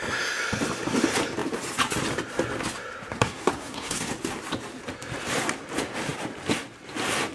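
Hands rubbing and pulling at the vinyl skin of an inflatable two-seat kayak: irregular rustling with many short scrapes and taps.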